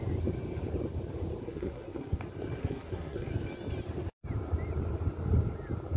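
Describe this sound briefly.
Wind rumbling on the microphone in the open, with people's voices in the background and faint steady humming tones coming and going.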